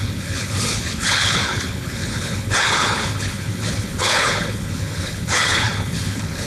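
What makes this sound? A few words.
breathing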